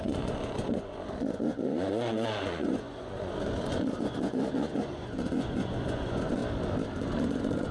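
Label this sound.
dirt bike engine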